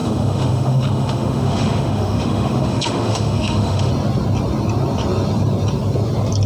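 A person chewing a mouthful of sticky rice and som tam close to the microphone: irregular small wet clicks and smacks, with one sharper click about two and a half seconds in, over a steady low hum.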